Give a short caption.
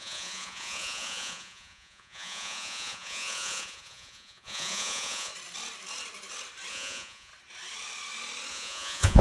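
Small electric motor and gears of a toy RC off-road buggy whirring in repeated bursts as the throttle is worked on and off, with short pauses between runs.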